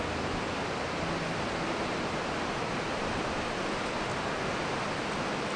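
Steady, even rushing outdoor noise, with a short click about half a second before the end.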